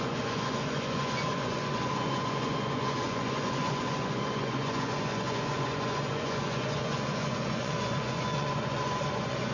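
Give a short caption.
Tractor-mounted Çelmak maize silage harvester, driven by a Case tractor, chopping standing corn: a loud, steady rush of cutting and blowing.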